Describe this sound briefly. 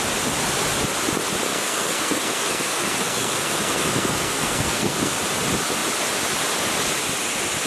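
Waterfall rushing: a steady, even noise of falling water.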